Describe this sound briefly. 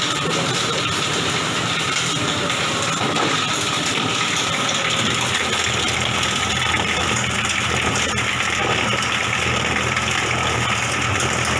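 Coconut shell and wood bark grinder running steadily while it grinds, giving out powder: a loud, constant mechanical noise with a low hum and a thin steady whine.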